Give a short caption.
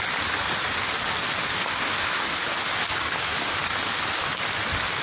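Steady rain falling through wet forest, with scattered single drops ticking close by.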